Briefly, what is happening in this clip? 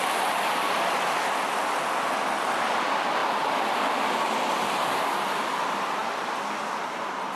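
Road traffic: a vehicle passing close by.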